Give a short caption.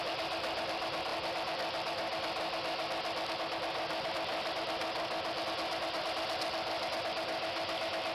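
A BMW's engine held at steady high revs through a long burnout, rear tyres spinning against the pavement. The note is loud and barely changes in pitch.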